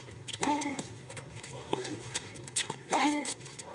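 Tennis ball struck back and forth in a rally on a hard court: several sharp racquet hits and ball bounces, with short arched pitched sounds in between.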